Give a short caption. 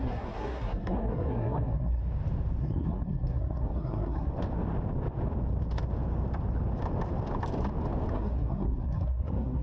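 Strong wind buffeting the microphone, with a heavy low rumble underneath and scattered knocks and clatter on the boat deck.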